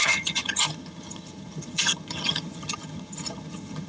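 Intel NUC's bottom cover being pressed back onto the case by hand: a few sharp clicks and knocks in the first second, one more click about two seconds in, then faint handling ticks as a screwdriver is brought to the corner screws.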